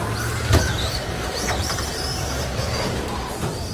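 Electric RC short-course racing trucks running on the track, their motors whining and rising and falling in pitch as they speed up and slow down. A single sharp knock comes about three-quarters of a second in, over a steady low hum.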